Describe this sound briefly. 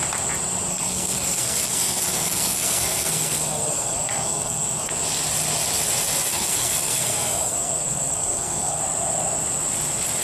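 Roller working wet DuraTex orange-peel texture coating onto a speaker cabinet.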